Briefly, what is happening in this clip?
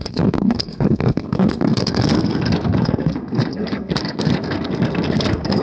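Bicycle riding along, heard from a phone lying in its wire-mesh handlebar basket: a low rumble of wind and road with frequent knocks and rattles as the basket jolts.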